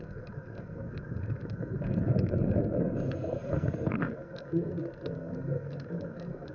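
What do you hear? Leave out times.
Scuba regulator heard underwater.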